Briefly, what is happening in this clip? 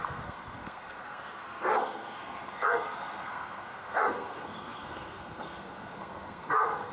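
Briard barking at a ring-sport decoy, guarding him at close range: about a dozen sharp single barks at uneven intervals, several coming in quick pairs.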